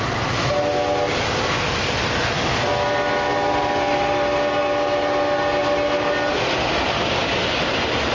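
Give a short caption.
A Nathan K5LA chime horn on a freight train sounds a few blasts.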